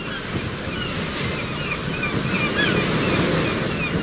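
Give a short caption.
Film soundtrack ambience: a wash of surf-like noise swelling steadily louder, with many short bird calls chirping over it.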